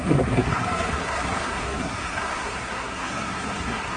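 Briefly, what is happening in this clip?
Heavy truck engine running steadily.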